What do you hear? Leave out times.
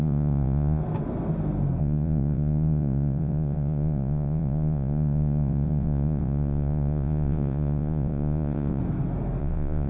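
Fiat 126p's air-cooled two-cylinder engine heard from inside the cabin.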